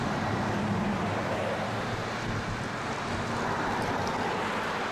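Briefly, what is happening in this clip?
Road traffic noise: a steady wash of cars passing on the highway.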